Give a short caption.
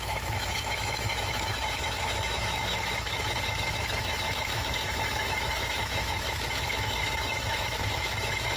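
Cordless drill running steadily with a spade bit boring through a block of hardened sugar.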